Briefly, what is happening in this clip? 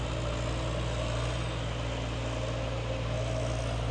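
T. Charoen Kanchang 2017 tracked rice combine harvester running steadily as it cuts and threshes standing rice, its engine and machinery making a loud, even drone.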